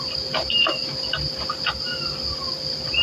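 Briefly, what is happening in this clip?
Crickets chirring steadily under close-up eating sounds: scattered wet clicks of chewing and lip-smacking.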